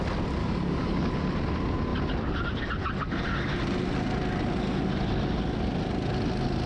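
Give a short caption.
Onboard sound of a Honda-engined racing kart at speed. The engine note rises and falls several times as the driver goes on and off the throttle through the corners. A steady low rumble and a few brief knocks run under it.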